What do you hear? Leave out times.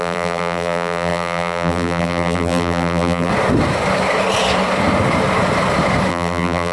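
JNR Class DD51 diesel-hydraulic locomotive, powered by two V12 diesel engines, starting up.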